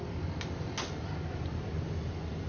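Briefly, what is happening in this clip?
Metal hand tools clinking and tapping against a motorcycle engine case.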